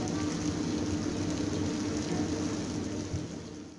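Onions, tomatoes and garlic-ginger paste sizzling in hot oil in a frying pan, a steady hiss that fades away near the end.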